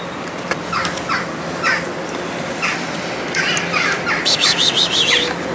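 Short harsh animal calls repeated about once a second, several in quick succession a little past the middle, over a faint steady hum.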